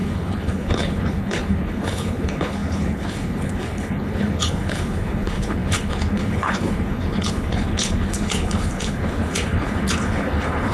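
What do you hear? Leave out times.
A person chewing and biting crispy breaded fried chicken with rice, with many short crunches and wet chewing clicks scattered throughout over a steady low hum.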